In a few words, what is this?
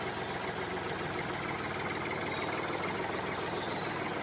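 tractor engine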